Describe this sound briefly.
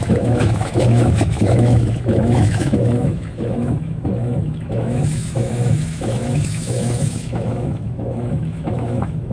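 Consul 16 kg top-load washing machine agitating a sudsy load: a steady low motor hum under the churning and sloshing of water as the agitator works.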